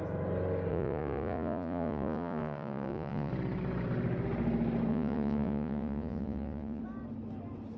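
Beech C-45 Expeditor's twin Pratt & Whitney R-985 radial engines and propellers droning in a low pass overhead. The pitch drops as it goes by, then the sound fades as the aircraft climbs away.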